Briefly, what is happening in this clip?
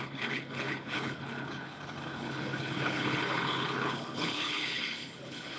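A roughing gouge cutting a blackheart sassafras blank spinning on a wood lathe.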